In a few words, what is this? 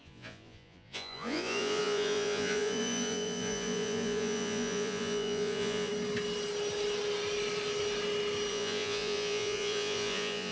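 wet vac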